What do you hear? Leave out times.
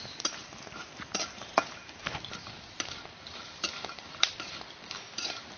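Metal spatula stirring and tossing fried potato chips in a wok.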